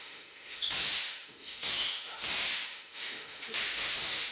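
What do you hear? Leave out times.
Long wooden sticks cracking together in a stick-fighting sparring bout: a few strikes, a short lull.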